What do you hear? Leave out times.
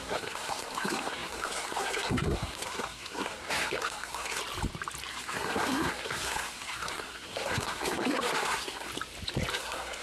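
River water splashing and trickling in uneven swells, broken by a few heavy dull thuds.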